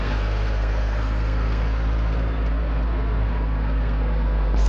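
3-ton pickup truck under way: a steady low engine drone with tyre and road noise, growing louder just before the end.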